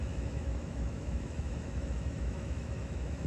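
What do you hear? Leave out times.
Twin radial engines of a Beechcraft 18 (Twin Beech) running at low power as it rolls along the runway: a steady low rumble.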